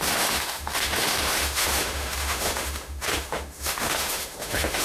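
Paper strips of a stapled paper snowflake rustling and crinkling as they are handled, in a series of soft, irregular rustles.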